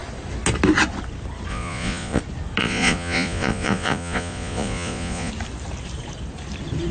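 Metal ladle clinking against a metal serving tray and plate while scooping rice and chicken. There is one clink about half a second in, then a run of sharp clinks, three of them in quick succession, and low handling bumps near the end.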